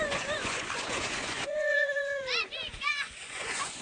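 A plastic sled hissing and scraping over snow, with high, excited voices over it. The sliding noise stops abruptly a little under two seconds in. Then come one long high call and a quick run of warbling squeals.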